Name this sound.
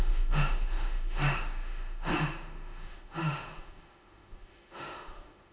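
breathing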